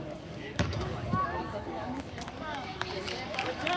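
Several people's voices talking indistinctly in a large arena, with two dull thumps, one at the start and another about a second later.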